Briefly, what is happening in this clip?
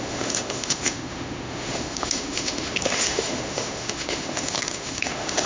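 Dogs licking and chewing string cheese taken from fingers close to the microphone: irregular wet mouth smacks and clicks.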